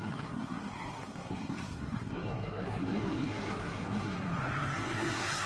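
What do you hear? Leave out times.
Turbocharged four-cylinder rally cars at full attack, engines revving hard with the pitch falling and climbing again through gear changes and braking, with tyre squeal.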